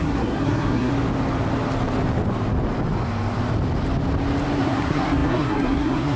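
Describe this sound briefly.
A moving bus heard from its side window: wind rushing past the microphone over steady road and engine noise.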